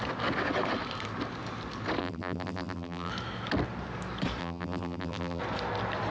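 Eating by hand from a paper box of chicken biryani: soft chewing and mouth noises with small rustles and clicks, and two sharp clicks less than a second apart about three and a half seconds in, over a steady low hum.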